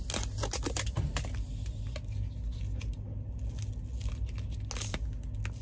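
Freeze-dried beef stew ration pouch being cut open with a knife and handled: crinkling, tearing crackles of the pouch material, bunched at the start and again near the end, over a steady low hum.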